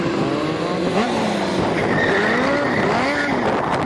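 Stunt motorcycle engine revving up and down several times, its pitch rising and falling with each blip of the throttle.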